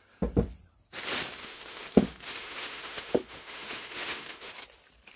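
Clear plastic bag crinkling and rustling as a hand rummages inside it, with a few sharp knocks: two about half a second in, then one at about two seconds and one at about three and a half seconds.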